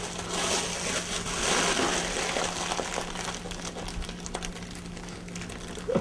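Foil (Mylar) helium balloon crinkling and rustling as it is squeezed and handled while helium is breathed in from its neck, with scattered sharp crackles, the loudest about one and a half seconds in.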